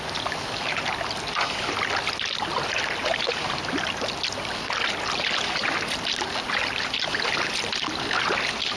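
Kayak paddle dipping into calm lake water, with irregular small splashes and drips from the blades.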